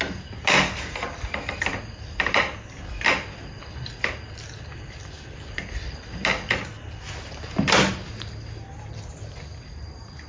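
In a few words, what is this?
monkey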